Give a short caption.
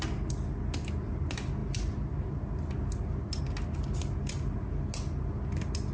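Lock pick and tension wrench working in the keyway of an Abus 54TI/30 padlock: a run of small, irregular metallic clicks and ticks as the pins are worked, over a faint steady background hum.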